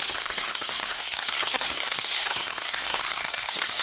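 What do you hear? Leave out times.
Beehive fireworks: a rack of thousands of bottle rockets going off all at once, in a dense, unbroken crackle of launches and bangs.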